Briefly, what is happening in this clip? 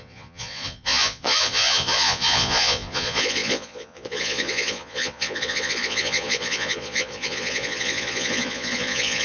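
Hand hacksaw cutting a hard steel pick blank clamped in a vise.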